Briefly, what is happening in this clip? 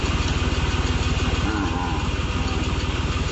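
Kubota BX25D subcompact tractor's three-cylinder diesel engine running steadily.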